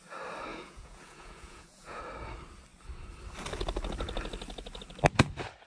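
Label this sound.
shotgun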